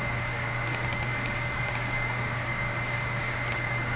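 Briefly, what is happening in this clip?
Scattered soft clicks of a computer mouse and keyboard as the repair software is worked, some coming in quick pairs. Under them runs a steady low electrical hum with a faint high steady tone.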